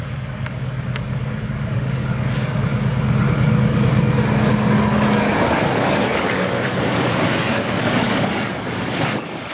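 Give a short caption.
A PHA-20 diesel-electric locomotive approaches with its engine droning, growing louder until it passes close.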